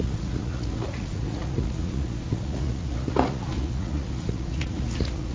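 Handheld massage roller stick rolled across a person's upper back: soft rubbing with scattered small clicks and creaks, and one louder creak just past halfway, over a steady low hum.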